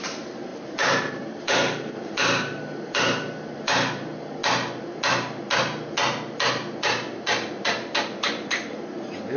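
Hand hammer knocking the steel wedge key out of the bottom die seat of a Say-Mak power hammer, steel striking steel. The blows start about half a second in, slow at first, then come faster, two or three a second, as the key loosens.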